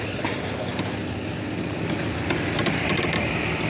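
A small engine running steadily, with a few light clicks about three seconds in.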